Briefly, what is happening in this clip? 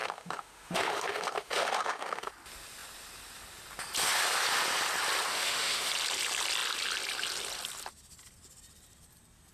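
Apple snails sizzling in a hot wok, with many sharp clicks of the shells knocking against each other and the metal.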